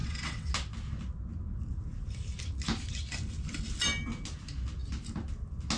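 Knife filleting a tailor on a wooden board: scattered taps and scrapes of the blade, with one sharp metallic clink a little past halfway, over a low steady rumble.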